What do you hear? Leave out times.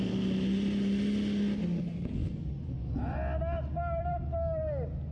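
Prostock pulling tractor's turbo diesel engine at full power during a pull.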